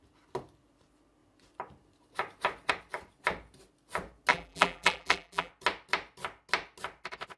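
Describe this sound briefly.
An onion's dry papery skin rustles and crackles as it is peeled and trimmed with a kitchen knife.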